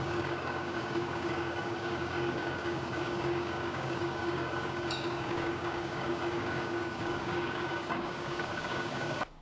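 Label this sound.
rolling machine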